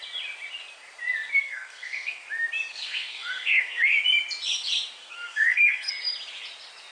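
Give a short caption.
Small birds chirping in three long bouts of quick, high calls, with quieter stretches between them.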